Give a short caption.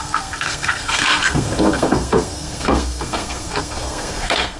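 Hard plastic cupboard parts clicking and knocking as a plastic side connector is handled and pressed onto the top edges of the panels.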